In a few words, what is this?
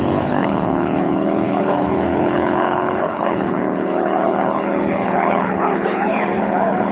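motorcycle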